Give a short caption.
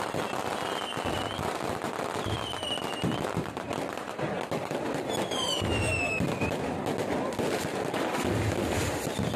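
Aerial fireworks crackling and popping densely and without a break, many small bangs overlapping.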